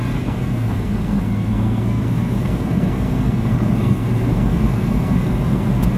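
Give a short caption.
Ford Endeavour SUV accelerating hard from a standstill, heard inside the cabin.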